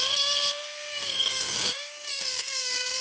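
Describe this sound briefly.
Cordless angle grinder grinding down the edges of roof tiles that sit too high under a dry verge, in two long runs; its high whine dips in pitch as the disc bites into the tile and recovers between passes. In between, short clicks and knocks of the verge pieces being handled and fitted.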